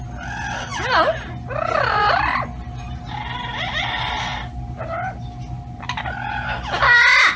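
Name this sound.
parrot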